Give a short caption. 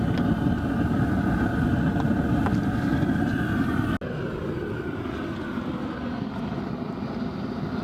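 A pressure washer's engine running steadily, its pitch dipping and recovering a couple of times.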